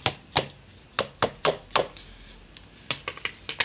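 Repeated sharp knocks of a plastic container being tapped against a mixing bowl to shake out lemon zest, coming in three quick runs of taps.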